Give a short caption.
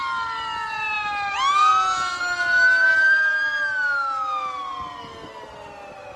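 Fire engine siren wailing.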